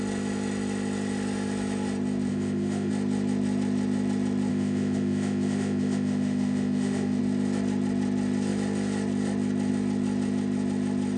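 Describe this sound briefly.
Neuberger RPM370 tube tester humming steadily under heavy load, a sign that current is flowing through the PL519 power pentode under test.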